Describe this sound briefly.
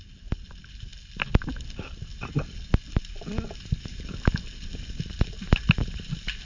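Underwater sound picked up through an action camera's waterproof housing during a dive.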